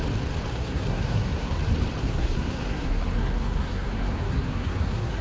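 2016 Toyota RAV4's four-cylinder engine idling. About halfway through, the electric radiator cooling fans switch on and keep running, adding a steady rushing sound. The coolant has reached 203 °F, the temperature at which the fans cut in.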